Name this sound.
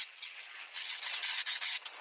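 drill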